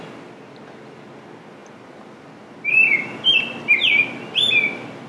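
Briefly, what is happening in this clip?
American robin singing.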